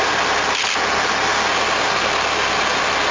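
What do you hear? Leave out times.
A vehicle engine idling steadily, broken by scattered sharp knocks and cracks as an elephant presses its weight down on a sedan's body.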